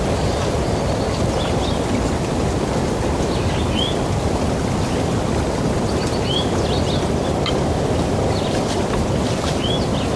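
Steady background hiss of open-air ambience with faint, short rising bird chirps every couple of seconds and a single sharp click about seven seconds in. The hiss drops away shortly before the end.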